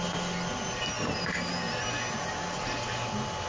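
Bar clamps being handled and tightened on a glued 3D-printed part: a few short clicks, the loudest about a second in, over a steady low hum.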